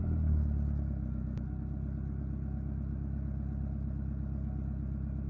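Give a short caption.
2012 Ford Focus four-cylinder engine with its rear muffler deleted, heard at the tailpipe.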